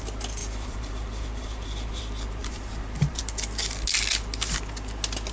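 Baseball cards handled and slid against one another, then a foil Topps Pro Debut pack wrapper crinkled and torn open, a short burst of crackling about two-thirds of the way in. A low steady hum runs underneath.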